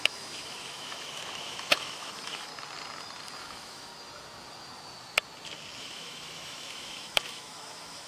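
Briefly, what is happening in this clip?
Steady outdoor background noise with a high wavering hiss, broken by about six sharp clicks.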